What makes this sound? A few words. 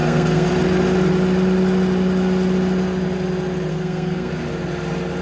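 lawn mower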